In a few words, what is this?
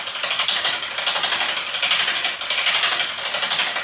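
machine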